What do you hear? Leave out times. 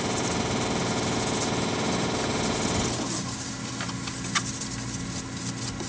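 Hand scrubbing and wiping on a semi truck cab's floor and door step.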